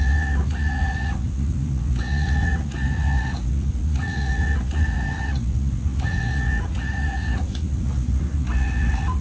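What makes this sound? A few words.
camera beep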